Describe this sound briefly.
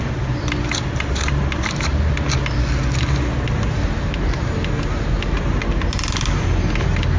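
Radio-controlled long-reach CAT 320D model excavator working its arm and bucket in sand. A low steady hum carries many small clicks and scrapes.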